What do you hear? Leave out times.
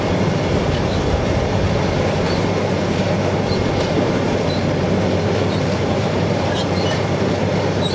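Self-propelled Dewulf RA3060 potato harvester at work: its Deutz six-cylinder diesel running under load with the steady clattering rattle of its digging and conveyor webs, a tractor running alongside.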